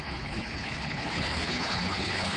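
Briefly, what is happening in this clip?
Road traffic: city buses and cars driving across a level crossing, their engines running with most of the sound low in pitch, over a steady wash of tyre and traffic noise.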